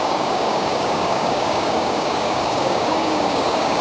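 Fast-flowing floodwater rushing down a street, a steady unbroken wash of water noise.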